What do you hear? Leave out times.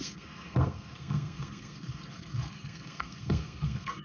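Chopped green onions sizzling faintly in oil in a frying pan while a silicone spatula stirs them, with scraping and soft knocks against the pan.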